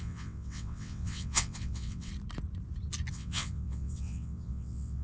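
Small knife cutting through a vegetable held in the hand: irregular crisp snicks and crunches, the sharpest about one and a half seconds in, over a steady low rumble.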